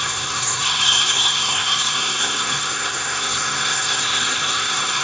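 Angle grinder with a diamond cutting disc running steadily while cutting a concrete slab: a steady motor whine with many overtones over the hiss of the cut.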